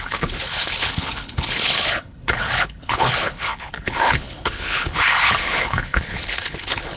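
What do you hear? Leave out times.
Diamond painting canvas and its plastic packaging being handled, with irregular rustling, rubbing and crinkling and a few small clicks.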